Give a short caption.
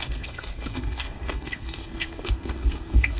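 People eating with their hands: scattered, irregular clicks and smacks of chewing and fingers picking grilled fish and rice off banana leaves. Crickets chirp steadily in the background.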